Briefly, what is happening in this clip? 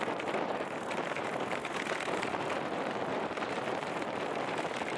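Steady wind rush on the microphone of a camera riding along on a bicycle, mixed with tyre and road noise.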